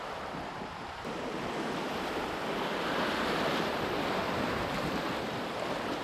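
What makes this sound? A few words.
river rapids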